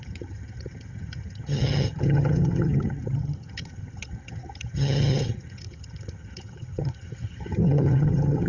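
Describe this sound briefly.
A diver breathing through a regulator underwater.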